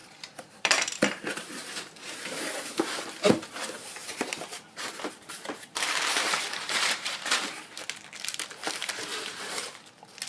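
Tape peeled off a cardboard box and the flaps pulled open, with a few sharp cardboard knocks, then hands rustling and crumpling brown kraft packing paper inside the box, most densely a little after the middle.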